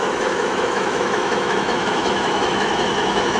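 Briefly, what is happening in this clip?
Union Pacific diesel-electric locomotive running while standing: a steady engine drone with thin, constant high whines over it, slowly getting louder.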